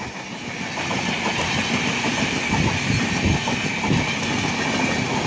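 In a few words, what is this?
passenger train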